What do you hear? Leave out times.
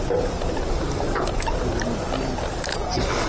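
A few scattered sharp clicks.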